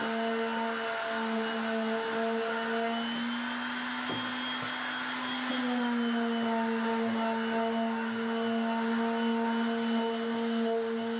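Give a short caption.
Electric orbital palm sander running continuously on a wooden box panel, a steady motor hum that dips slightly in pitch and recovers a few times.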